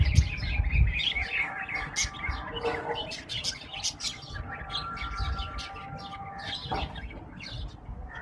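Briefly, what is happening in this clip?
Birds chirping and calling, over light clinks, scrapes and knocks of clay pots and a metal strainer being handled as soaked seeds are scraped into a clay mortar.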